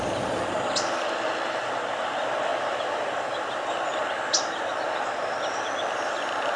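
Outdoor background ambience: a steady hum of distant traffic, with two short, high bird chirps, about a second in and again about four and a half seconds in.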